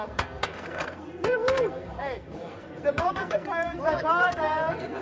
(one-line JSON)
{"title": "berlin, manteuffelstraße: club - the city, the country & me: confusion of tongues?", "date": "2016-07-03 02:03:00", "description": "french tourist ordering tequila\nthe city, the country & me: july 3, 2016", "latitude": "52.50", "longitude": "13.43", "altitude": "40", "timezone": "Europe/Berlin"}